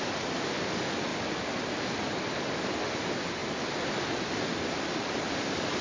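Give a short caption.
Rushing river water churning through whitewater: a loud, steady rush with no breaks.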